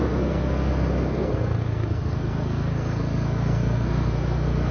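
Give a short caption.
A vehicle's engine running steadily while driving.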